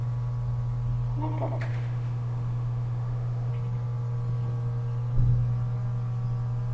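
Steady low electrical hum in the recording, with a brief vocal sound about one and a half seconds in and a low thump a little past halfway.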